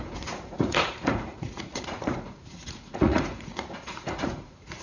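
Hard plastic clicks and knocks from 3D-printed parts as a drive ring is pushed by hand into a tight-fitting ring of foundation pieces: a sharp click about a second in and a duller thump a little after three seconds, with softer rubbing and handling noise between.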